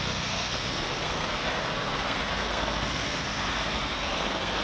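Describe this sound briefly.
Heavy monsoon rain pouring steadily on a city road, with traffic driving through it on the wet tarmac.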